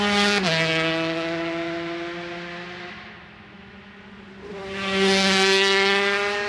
Brands Hatch GP Circuit, West Kingsdown, Longfield, UK - british superbikes 2007 ... 125 practice ...
british superbikes ... 125 practice ... one point stereo mic to minidisk ... time approx ...
7 April 2007, 11:45